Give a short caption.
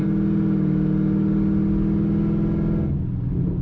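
Chevrolet Camaro SS's 6.2-litre V8 with straight headers, heard from inside the cabin while driving.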